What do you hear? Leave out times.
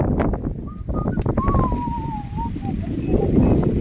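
Heavy wind rumble buffeting the microphone, with a thin, wavering whistle-like tone coming and going over it.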